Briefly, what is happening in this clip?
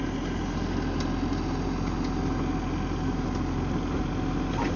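XCMG XE140 crawler excavator's diesel engine running steadily as the machine drives its steel tracks up onto a low-bed trailer, with scattered clanks from the tracks.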